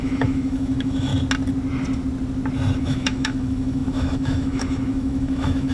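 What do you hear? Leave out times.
Pencil scratching short vertical strokes on paper, a dozen or so brief faint scratches at irregular intervals, over a steady hum.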